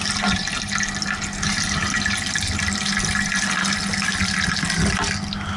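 Gasoline pouring through a flexible spout into the plastic fuel tank of a 1/5-scale RC car, a steady trickle that begins with a click about half a second in and stops with another click near the end.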